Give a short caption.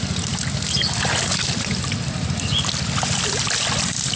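Water sloshing and dripping as a wet fishing net is hauled and gathered by hand in shallow pond water, with a few short splashes.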